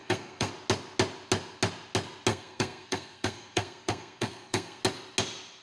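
A small hammer tapping a metal step wedge into the top of a hatchet handle through the head's eye, in steady strikes about three a second, each with a short metallic ring. The strikes stop about five and a half seconds in. The wedge is being driven to spread the handle wood front to back and seat the head tight.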